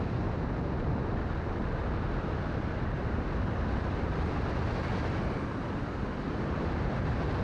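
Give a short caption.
Wind buffeting the built-in microphone of a moving action camera, mixed with road and vehicle noise.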